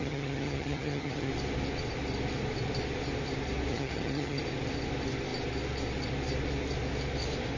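Steady low room hum, then two short mews from a kitten near the end, about a second apart.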